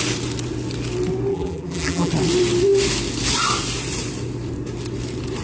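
Clear plastic packaging crinkling and rustling in several short bursts as it is handled and pulled open.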